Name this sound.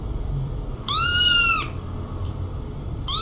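kitten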